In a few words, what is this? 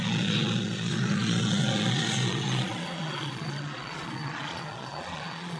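engine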